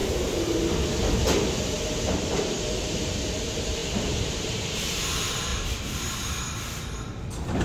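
Pullman-Standard R46 subway train running along the platform and slowing: a steady rumble of steel wheels on the rails with a whine that drops in pitch early on, easing off gradually, and a sharp click about one and a half seconds in.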